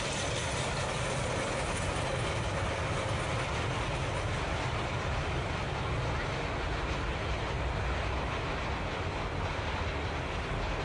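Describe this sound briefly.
Passenger coaches of an express train rolling past on the rails with a steady clatter of wheels on the track.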